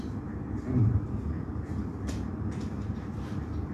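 A pause in a man's talk, filled by a steady low background rumble such as room or air-conditioning noise. About a second in there is a brief low 'mm' from the speaker, and a couple of faint mouth clicks.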